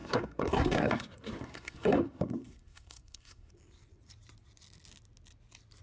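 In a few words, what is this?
packaging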